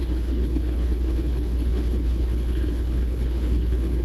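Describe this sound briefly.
Steady low rumble, even and unbroken, with no distinct events.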